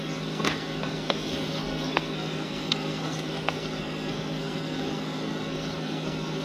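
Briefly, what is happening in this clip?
Steady low hum with several held tones.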